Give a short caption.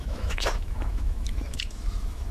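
Close-miked biting and chewing of ice-cream bars, with crunchy bites and scattered mouth clicks.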